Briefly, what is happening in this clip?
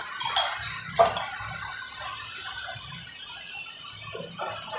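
Metal spoon spreading Schezwan chutney on a slice of bread on a plate.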